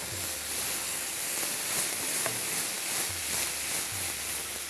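Black pepper sauce sizzling and hissing in a hot pan over a gas flame, with steam coming off it after a splash of water. A low hum comes and goes underneath.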